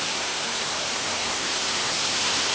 Sasino, forest road - trees quivering in the wind
a bunch of tall trees, mainly birch, swayed severely in the wind producing beautiful, intricate noise. a few birds were able to break through with their chirps but other than that the hiss was overwhelming the sound scape. no processing was done to the recording except 80Hz LPF turned on in the recorder in order to prevent wind blasts.